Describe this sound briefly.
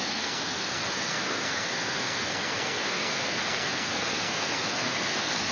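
Water of a small waterfall cascading over rock into a stream.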